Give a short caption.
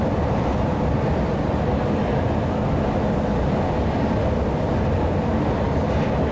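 Escalator running while being ridden upward: a steady mechanical rumble and clatter from the moving steps.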